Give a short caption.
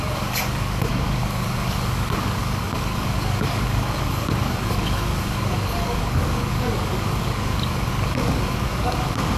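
Basketball bouncing on a concrete court.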